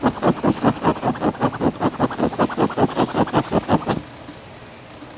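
Pet rat scratching: a fast, even run of scratches, about eight a second, that stops suddenly about four seconds in.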